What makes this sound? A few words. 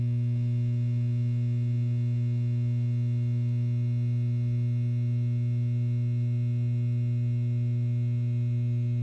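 lamp ballast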